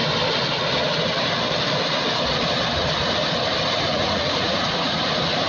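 Water rushing steadily over a low concrete weir, an even unbroken roar of spilling, foaming water.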